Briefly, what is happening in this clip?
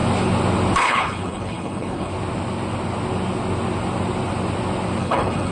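Hammer blows on metal during tractor rear-axle bearing and oil-seal work.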